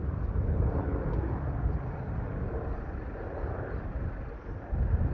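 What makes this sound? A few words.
rumble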